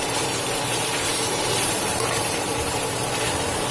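Chicken curry sizzling in a frying pan as freshly ground garam masala paste is stirred through it, with a single light knock about two seconds in.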